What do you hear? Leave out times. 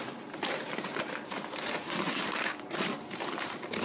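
Packing paper and plastic bags crinkling and rustling in irregular bursts as hands dig through a box of shipped plants.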